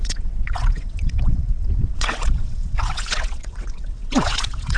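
Water splashing and sloshing in about five separate bursts, over a steady low rumble.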